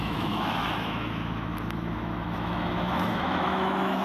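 Car engines running at low revs as cars pull away in slow traffic, a steady low drone, with one engine's pitch rising slightly about three seconds in.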